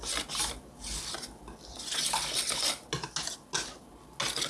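Wire whisk stirring thick frying batter in a stainless steel bowl, a faint scraping and rubbing in short spells, with two light taps about three seconds in.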